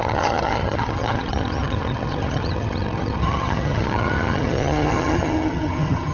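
Electric RC airplane's motor and propeller whine, rising in pitch about halfway through and then holding steady, as the model takes off from the runway. Low thumps of wind on the microphone join near the end.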